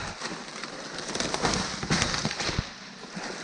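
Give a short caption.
Dry palmetto fronds, twigs and leaf litter crackling and rustling as someone pushes through undergrowth on foot.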